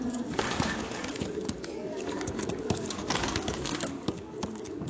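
Pigeons cooing in a busy show hall, over a background of people talking, with scattered sharp clicks and knocks.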